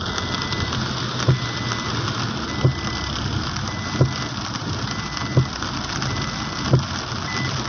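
Heavy rain and road noise heard from inside a car driving through a downpour, with a soft knock repeating evenly, six times, about every second and a half.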